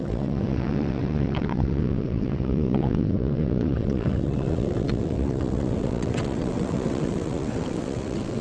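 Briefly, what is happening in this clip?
Surf breaking and washing up a sandy beach, with wind rumbling on the microphone, steady throughout. A few faint clicks can be heard now and then.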